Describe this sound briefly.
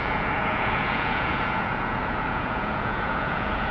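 A large vehicle's running engine or motor: a steady rumble and hiss with a steady hum. A whine swells and fades.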